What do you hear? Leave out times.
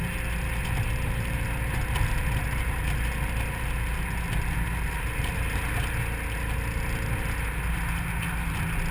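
2003 SVT Mustang Cobra's supercharged 4.6-litre V8 cruising at freeway speed, heard from the open cabin with the top down, mixed with wind and road noise; the engine note shifts up and down.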